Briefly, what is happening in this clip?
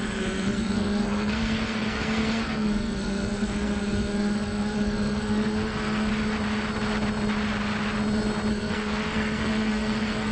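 DJI Flamewheel F450 quadcopter's electric motors and propellers humming steadily, heard from a camera on the craft, the pitch wavering slightly as the throttle changes. A hiss of rushing air swells and fades several times.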